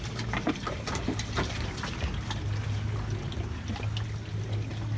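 Piglets feeding at a plastic feeder: many scattered small clicks and wet chewing sounds over a low steady hum.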